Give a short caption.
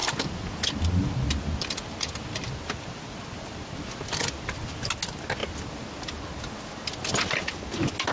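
Clothes being tidied away by hand: fabric rustling and light metallic clinks of hangers on a wardrobe rail, in scattered short bursts.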